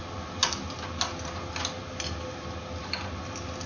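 A few sharp, scattered clicks and taps from a hot grilled oyster shell as it is pried open, over a steady low hum.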